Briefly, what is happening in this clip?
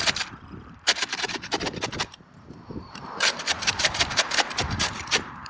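Steel flat shovel scraping packed dirt and grass off a concrete sidewalk, in two runs of gritty scraping full of sharp ticks as the blade grates on the concrete.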